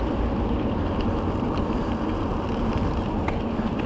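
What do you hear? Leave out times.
Steady rolling noise of a bicycle riding on a crushed-stone trail, tyre rumble mixed with wind on the microphone, with scattered small ticks.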